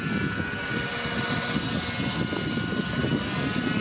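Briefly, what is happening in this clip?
Radio-controlled model helicopter on floats hovering low over water: its rotor blades chop rapidly and steadily under a steady high whine from its drive.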